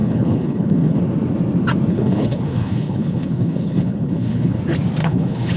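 Steady low road and engine rumble of a slowly moving car, heard from inside the cabin, with a few faint clicks about two seconds in and again near five seconds.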